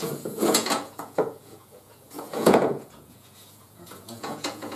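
A metal framing square knocked and slid against the sides and base of a clamped pine cabinet as it is set in place to check the carcass for square: a series of knocks and scrapes, the loudest and longest about two and a half seconds in.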